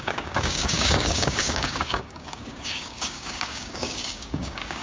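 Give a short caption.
Paper and envelopes rustling and being handled right at a phone's microphone, in irregular crinkles, scrapes and small clicks.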